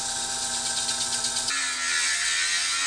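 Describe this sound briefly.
A metal lathe runs, spinning a large metal tube while it is worked by hand.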